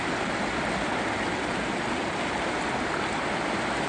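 Shallow mountain river rushing steadily over rocks and through small rapids: a constant, even sound of running water.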